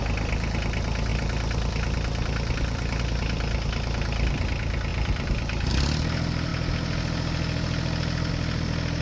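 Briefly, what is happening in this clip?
Tractor engine sound idling steadily.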